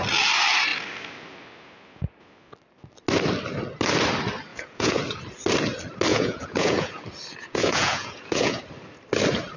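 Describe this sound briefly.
Aerial fireworks going off. A big burst opens.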